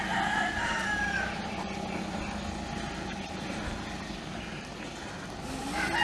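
A rooster crowing, one drawn-out call of about a second and a half near the start, with more calls near the end, over a steady low hum.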